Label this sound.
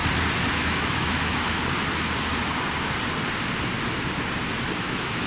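ambient noise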